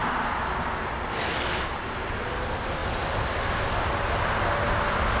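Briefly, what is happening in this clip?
Four jet engines of a Boeing 747 freighter running at taxi power: a steady jet roar that slowly grows louder, with a faint steady engine whine underneath.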